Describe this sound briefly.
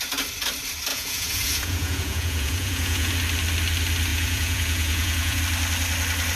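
Ford 5.4-litre V8 in a 2006 E250 van firing up on its first start after new ignition coils and spark plugs.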